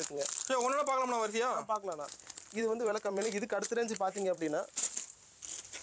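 A man talking in two long phrases, then the crinkle of plastic-wrapped shirt bundles being handled near the end.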